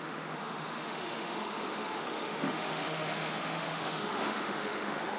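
Hydraulic excavator's diesel engine running steadily while it works, with faint rising whines twice and a single clunk about two seconds in.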